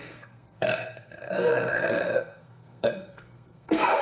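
A long, loud burp starting about a second in and lasting nearly two seconds, followed by a brief short sound just after three seconds.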